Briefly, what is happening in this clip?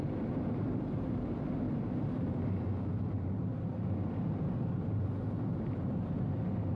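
Automatic car wash dryer blowers running, a loud steady rush of air heard from inside the car's cabin.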